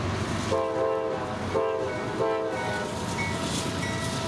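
Norfolk Southern diesel locomotives' air horn sounding three short blasts about a second in, over the steady running of the lead engines and the noise of the passing double-stack intermodal train.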